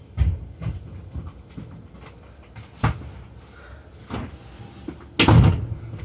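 Scattered light household knocks, then a door banged shut with a loud knock about five and a half seconds in that rings briefly.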